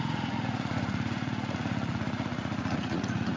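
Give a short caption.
Skid-steer loader's engine running steadily.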